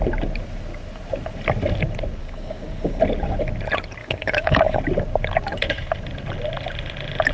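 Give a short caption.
Underwater sound heard through a camera housing.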